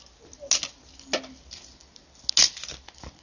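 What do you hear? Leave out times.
Dry twigs snapped by hand and kindling laid into a metal grill: a series of sharp cracks at irregular intervals, with the rustle and crackle of dry leaves and twigs in between.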